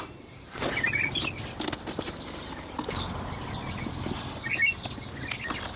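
Hands working rubber oil-cooler hoses and their metal end fittings on a car's front-mounted transmission oil cooler: scattered clicks and knocks, the sharpest about three seconds in. A bird chirps now and then in the background.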